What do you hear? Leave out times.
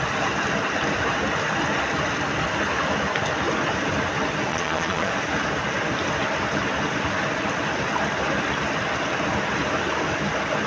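Muddy water rushing steadily through a narrow cut in an earthen bank.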